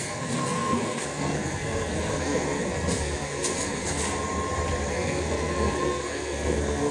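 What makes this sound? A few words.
vacuum cleaner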